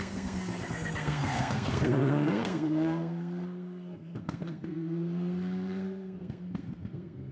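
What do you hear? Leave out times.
Rally cars at racing speed, one after another. Each engine revs up through the gears, the pitch climbing and dropping back at each shift.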